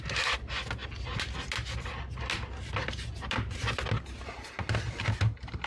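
Bottom cover of an Asus G513QY gaming laptop being pressed back onto the chassis, its clips snapping into place in a run of sharp, irregular clicks with handling noise between them.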